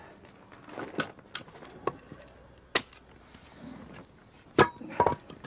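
A few sharp, separate knocks or clicks over a quiet background, the loudest about two and a half and four and a half seconds in.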